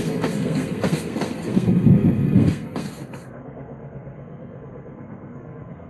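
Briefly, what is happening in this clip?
Passenger coaches speeding past close by, their wheels clattering over the rail joints in a dense run of clicks.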